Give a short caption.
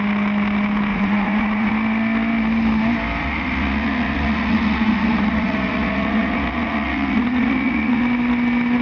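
Formula BMW single-seater's four-cylinder BMW motorcycle-derived engine heard from the cockpit at full throttle, its pitch climbing through the gears with quick drops at each upshift.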